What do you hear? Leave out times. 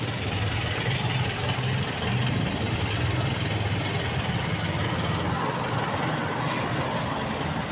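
Street traffic.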